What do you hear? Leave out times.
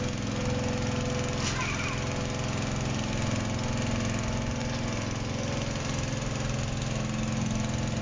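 Small engine running steadily at a constant speed, powering the hydraulics of a mobile water tower as its tank is raised on the lifting frame.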